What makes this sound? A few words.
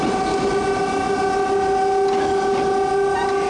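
tram horn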